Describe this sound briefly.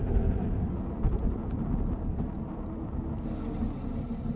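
Riding noise from a Lectric XP Lite e-bike: a low rumble of wind on the action camera's microphone and tyres rolling on pavement.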